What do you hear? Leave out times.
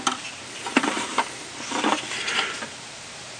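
Handling noises of an O-scale model reefer car being turned over in the hands.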